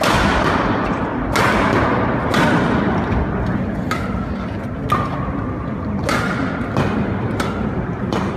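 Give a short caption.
Badminton rally.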